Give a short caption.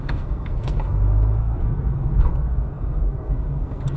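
Car driving, heard from inside the cabin: a steady low rumble of engine and road noise.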